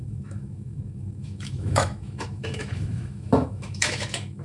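A few light clinks and knocks of a metal ladle against the clay mortar and sauce bottles as seasoning sauce is added to a pounded long-bean salad. The loudest comes about two seconds in and two more follow near the end, over a steady low hum.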